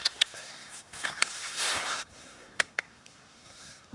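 Hands moving grilled fish about on a banana leaf: the leaf rustles and crinkles, with a handful of small sharp clicks and taps.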